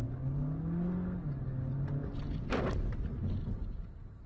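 A car engine revs up for about a second and a half and then eases off. About two and a half seconds in comes one loud, sharp bang, typical of a collision, with a smaller knock near the end.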